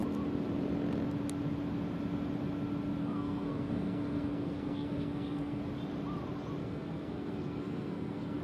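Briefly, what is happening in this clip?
Distant Airbus A350-900 airliner on final approach: a steady, continuous jet rumble with a low hum from its twin Rolls-Royce Trent XWB engines.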